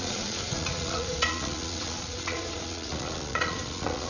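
A hot-oil tempering (phodni) of mustard seeds, cumin, curry leaves and ginger-garlic-chili paste sizzling in an enamel pot as it is stirred with a spoon. About five sharp scrapes and knocks of the spoon against the pot break through the steady sizzle.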